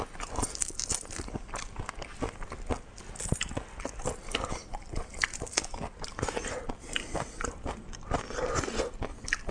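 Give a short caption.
Shells of cooked shrimp cracking and being pulled off by hand close to the microphone: a quick, irregular run of sharp crackling clicks, mixed with some chewing.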